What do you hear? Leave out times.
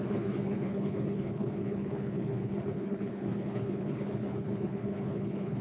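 Claas Lexion 580 combine harvester running steadily while harvesting, heard from inside its cab as an even engine and machinery drone.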